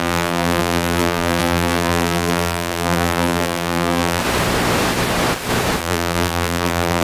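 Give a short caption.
Loud wind rush over the onboard camera microphone of a Multiplex EasyStar 2 RC plane in flight, with the steady hum of its electric motor and propeller beneath.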